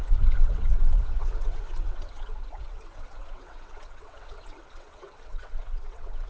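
River water rushing steadily, with a low rumble that is strong at first, dies down about halfway through and builds again near the end.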